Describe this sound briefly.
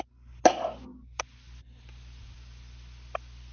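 A spoon knocking and scraping against a bowl while a thick nut-based mixture is scooped out.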